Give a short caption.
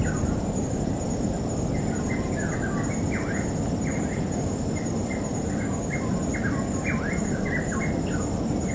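Many birds chattering in quick, short chirps over the steady low wash of distant waves breaking on rock, with a thin, steady high-pitched tone above them.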